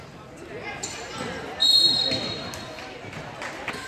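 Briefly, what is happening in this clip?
Basketball game in a gym: the ball bouncing on the hardwood floor, short high squeaks from sneakers, and voices of players and spectators calling out, all echoing in the large hall.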